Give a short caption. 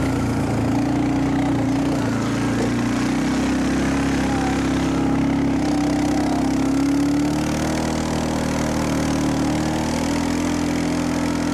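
Engine of a vehicle towing a sled, running steadily.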